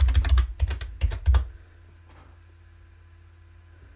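Computer keyboard typing: a quick run of keystrokes lasting about a second and a half, entering a password at a sudo prompt.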